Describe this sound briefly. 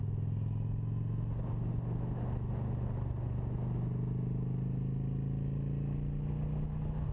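Motorcycle engine running while riding, its pitch rising and falling with the throttle.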